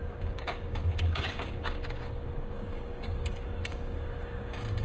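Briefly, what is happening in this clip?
Light clicks and taps of a metal frame rail being handled and pressed into place along the edge of an acrylic LED panel.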